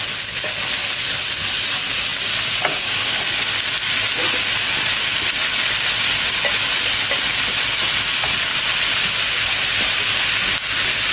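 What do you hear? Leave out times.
Chopped onion, green onion and zucchini frying in hot perilla oil in a nonstick wok.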